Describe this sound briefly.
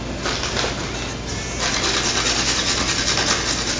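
Baby carrot grated on a handheld metal cheese grater: rapid rasping strokes with short pauses.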